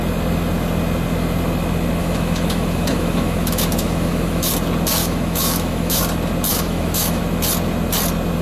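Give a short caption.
Heat pump outdoor unit running steadily, its compressor and condenser fan humming, working again on new start and run capacitors.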